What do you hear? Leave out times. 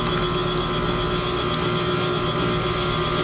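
KitchenAid Classic Plus stand mixer running steadily at low speed, its wire whisk beating eggs and heavy cream in a stainless steel bowl.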